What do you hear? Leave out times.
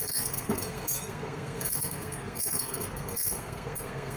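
Light rustling and scattered small clicks of hands handling knitted yarn and knitting needles. The sounds come in clusters over a faint steady hum.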